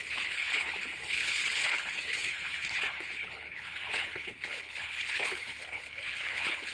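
Irregular splashing and sloshing in shallow muddy water as clumps of water hyacinth are pulled out and hands work through the mud.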